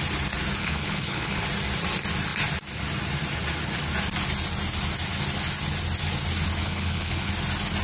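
Steady low background hum with a few faint, scattered clicks of a knife against a wooden cutting board while an onion is sliced; the sound drops out briefly twice.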